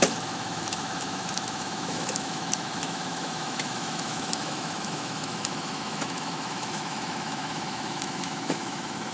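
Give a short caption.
Fire engine's engine running steadily, holding a constant pitch. A few sharp pops stand out over it.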